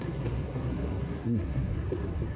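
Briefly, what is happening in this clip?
Steady rumble of road traffic, with a few light clinks of a metal spoon against a ceramic soup bowl.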